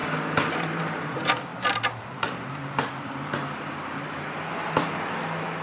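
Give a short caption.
Tape being pressed and smoothed onto the top of a glass aquarium: irregular light clicks and crackles.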